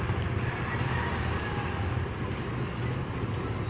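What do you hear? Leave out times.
Street noise carried by a motor vehicle engine running steadily at a low pitch.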